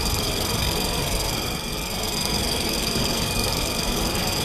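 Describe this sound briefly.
A small motor running with a steady mechanical whirr and an even hiss.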